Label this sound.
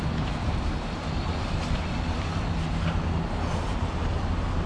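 motorcycle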